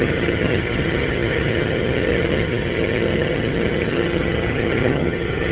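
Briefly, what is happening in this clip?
Motorcycle engine running at a steady cruising speed, with wind rush over the microphone.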